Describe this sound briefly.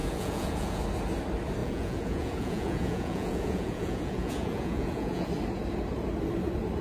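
New York City R46 subway train pulling out of the station, a loud steady rumble of motors and wheels on the rails.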